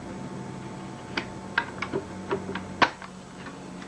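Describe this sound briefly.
Scattered light clicks and taps, about a dozen, from hands handling and gripping the case of a 1961 Webcor Microcorder reel-to-reel tape recorder.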